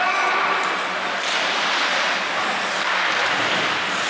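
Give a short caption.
Ice hockey play on an indoor rink: skate blades scraping and hissing on the ice, with sharp clacks of sticks and puck, and players' voices calling out.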